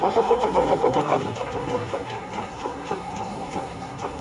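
G-scale model steam locomotive's sound unit chuffing in an even rhythm of about four beats a second. The chuffing drops away about one and a half seconds in, leaving a quieter, rough running noise of the train.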